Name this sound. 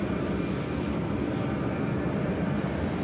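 jet engine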